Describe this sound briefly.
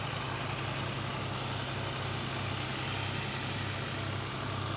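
Tractor diesel engines, the nearest a John Deere 5050 D, running steadily with a deep drone.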